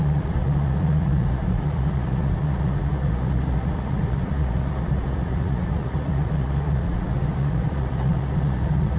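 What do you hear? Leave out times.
Steady rumble with a constant low hum inside the cockpit of an Airbus A320 airliner rolling along the runway.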